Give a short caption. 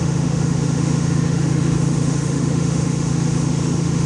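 Cat purring steadily, close to the microphone, with a fast low rattle.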